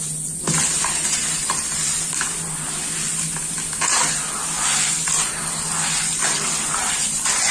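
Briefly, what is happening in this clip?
Hands crumbling a water-soaked sand-and-cement block in a metal basin, with small crackles and crumbling.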